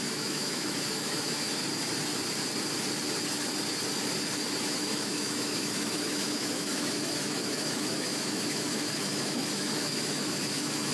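Offset printing press running steadily: an even mechanical noise with a constant high whine over a low hum.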